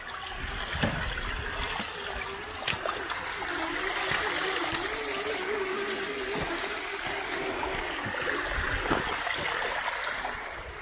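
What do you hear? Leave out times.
Water splashing and running as a radio-controlled crawler truck wades through water.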